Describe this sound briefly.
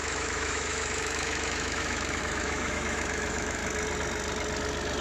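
A compact Massey Ferguson tractor's diesel engine runs steadily as the tractor drives across a tilled field, pulling a soil implement.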